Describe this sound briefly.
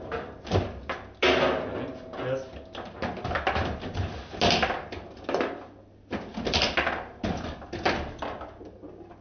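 Table-football (foosball) table in play: irregular sharp knocks and thunks as the ball is struck by the rod figures and hits the table.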